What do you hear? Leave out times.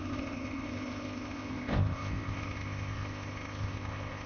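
Roy Strom EZ Pack Goliath rear-loader garbage truck's engine running steadily.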